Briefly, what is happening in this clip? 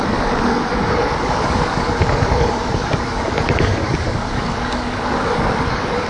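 Wind rushing over an action camera's microphone and mountain-bike tyres rumbling over a concrete paver path.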